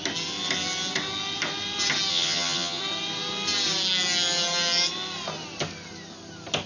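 Handheld electric circular saw spinning up and cutting through plywood, its whine sagging and wavering in pitch under load, then winding down about five and a half seconds in.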